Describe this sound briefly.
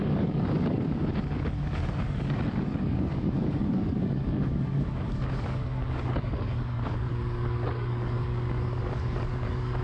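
Suzuki GSX-R1000's inline-four engine with an Akrapovic full exhaust, running at a steady pitch, with wind buffeting the microphone.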